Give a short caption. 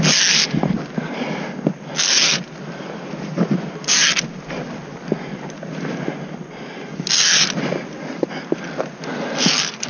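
Via ferrata carabiners clinking and scraping along the steel safety cable, with boots scuffing on rock, as a climber moves along the route.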